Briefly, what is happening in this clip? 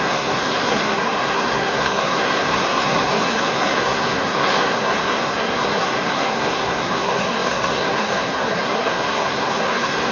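Distant tractor engine running steadily while the tractor works a flooded rice paddy, heard as an even mechanical hum with a few faint clicks.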